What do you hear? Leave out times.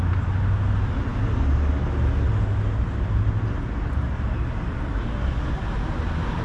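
A car drives past.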